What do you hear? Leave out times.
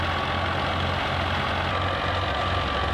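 Fiat 480 tractor's three-cylinder diesel engine running steadily at working speed, powering a stationary crop thresher. The engine's fast low beat sits under a steady high hum from the threshing machine.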